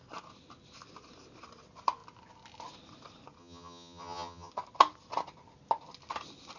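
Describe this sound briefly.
Plastic automatic-feed trimmer-line head being handled and snapped shut: scattered small clicks and knocks.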